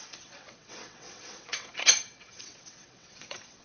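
Small metallic clicks and clinks of a training wheel's steel bracket and axle nut being handled and hand-tightened on a child's bike, with one sharper clink about two seconds in.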